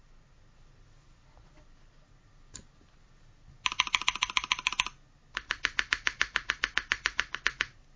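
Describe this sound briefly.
Mechanical keyboard typing: a Mikeneko65 with stock Gateron Baby Kangaroo tactile switches on an FR4 plate, with JTK keycaps. A few single presses.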